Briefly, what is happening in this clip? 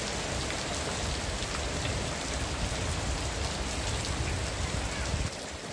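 Heavy rain falling steadily.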